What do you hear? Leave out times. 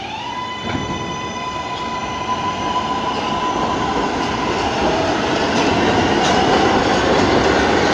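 New York City subway train pulling out of an elevated station.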